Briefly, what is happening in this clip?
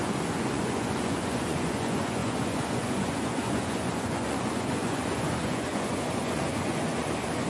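Steady, loud rushing of a rocky mountain stream.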